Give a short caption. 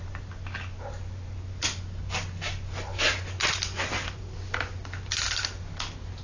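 Ratchet of a click-type torque wrench clicking in short rapid runs as it turns the VR6 cylinder head bolts on the first tightening pass.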